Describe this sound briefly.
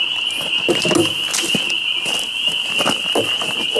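Hands handling a monofilm windsurf sail and its mast and luff sleeve: scattered clicks and knocks.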